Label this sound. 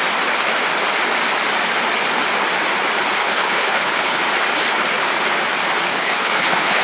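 river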